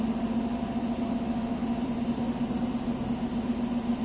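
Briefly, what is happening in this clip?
A 3D printer running in the room, giving off a steady low mechanical hum at a constant pitch, with a faint hiss over it.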